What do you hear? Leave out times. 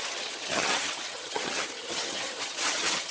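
Clear cellophane gift wrap crinkling as it is pulled off a cardboard box and crumpled by hand: a continuous crackle that swells louder now and then.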